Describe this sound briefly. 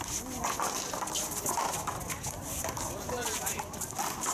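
One-wall paddleball rally: a ball smacking off paddles and the concrete wall again and again, with shoes scuffing on the court, among people's voices.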